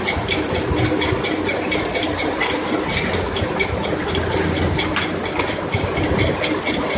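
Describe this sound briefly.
Cardboard phone packaging being handled: light, irregular scratching and clicking as the inner tray slides and is set down, over a faint steady hum.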